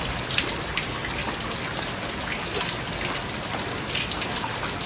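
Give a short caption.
Rain falling on a garden pond and its rocks.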